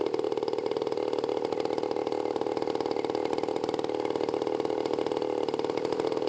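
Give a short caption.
RCGF 60cc rear-exhaust single-cylinder two-stroke gasoline engine running steadily on a test stand, spinning its propeller at an even speed.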